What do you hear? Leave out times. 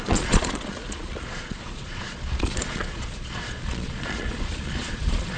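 Mongoose Ledge X1 full-suspension mountain bike ridden over a rough dirt and rock trail: tyres rolling and crunching on the ground, with the chain and frame rattling and clattering over bumps, busiest for a stretch early on. A low rumble of wind on the camera microphone runs underneath.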